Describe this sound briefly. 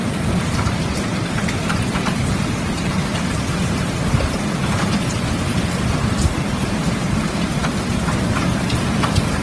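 Steady typhoon rain falling on the street and roofs, with many small raindrop ticks and a low rumble underneath.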